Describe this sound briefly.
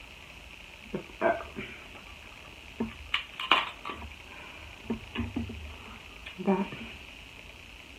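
Soft, scattered eating sounds as a cooked king crab leg is pulled apart by hand and eaten.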